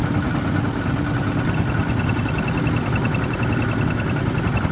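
Several two-wheel walking tractors' single-cylinder diesel engines running together, a steady low rumble.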